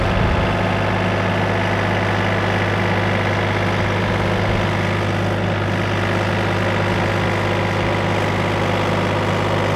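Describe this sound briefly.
Yanmar mini excavator's diesel engine running steadily while it hoists a ute cab on its boom.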